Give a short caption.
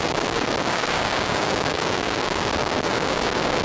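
Steady rushing noise on board an RC airplane in flight: wind over the airframe mixed with the motor and propeller, holding an even level with no clear change in engine pitch.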